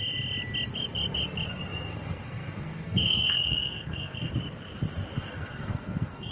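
Road traffic noise with wind on the microphone. A shrill, high whistle-like tone sounds three times over it: a long note that breaks into short pips at the start, again about two and a half seconds in, and once more near the end.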